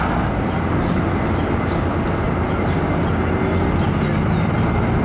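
Distant jet engine rumble of a Boeing 737-800's CFM56-7B turbofans on the runway, steady and slowly growing louder.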